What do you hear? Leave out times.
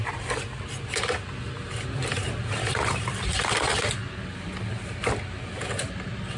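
Plastic casing of a compact vacuum cleaner being handled and fitted back together.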